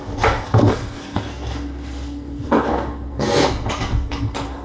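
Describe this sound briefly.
Plastic shrink wrap and a foil trading-card pack wrapper being crinkled and torn open, with irregular crackles, rips and light knocks of the card box being handled.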